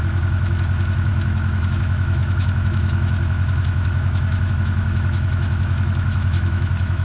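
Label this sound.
aircraft engine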